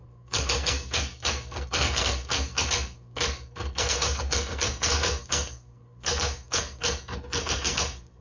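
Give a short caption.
Smith Corona Coronet Automatic electric typewriter being typed on.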